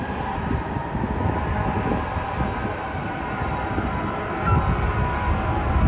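Street traffic noise: a steady low rumble of passing vehicles, growing louder about four and a half seconds in.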